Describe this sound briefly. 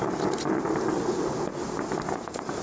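Aerial fireworks display: a dense, uneven run of bangs and crackles from bursting shells, starting abruptly and going on without a break.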